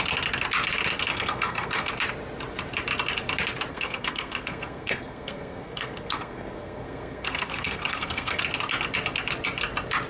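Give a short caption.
Typing on a mechanical keyboard with tall keycaps, in bursts of clicking keystrokes.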